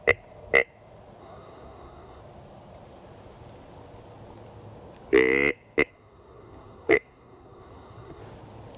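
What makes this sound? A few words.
deer call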